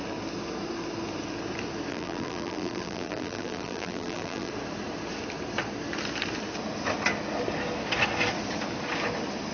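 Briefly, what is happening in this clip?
JCB 3DX backhoe loader's diesel engine running steadily while the backhoe bucket digs into loose stone. Rocks clatter and knock against the bucket in scattered bunches.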